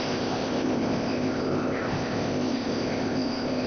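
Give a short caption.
Steady loud noise of a large, crowded indoor hall, with a constant low hum running through it.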